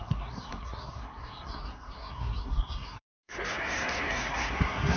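Rural outdoor ambience with a high chirping call repeated several times a second, which cuts off abruptly about three seconds in. After a brief silence, wind rushes and buffets on the microphone.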